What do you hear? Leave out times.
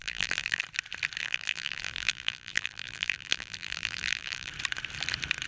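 Rain and wind striking a camera carried on a moving motorcycle: a dense, steady crackle with a low rumble underneath.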